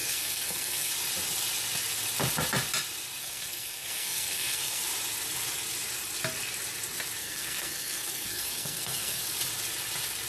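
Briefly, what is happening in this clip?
Rice and onions sizzling steadily in hot oil in a frying pan as the rice toasts, stirred with a wooden spatula.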